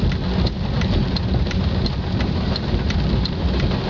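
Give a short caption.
Heavy rain on a car's windshield and roof, heard from inside the car: a steady wash of many small drop hits over a constant low rumble.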